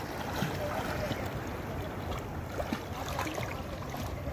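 Shallow sea water splashing and sloshing as a swimmer strokes through it, over a steady noisy wash.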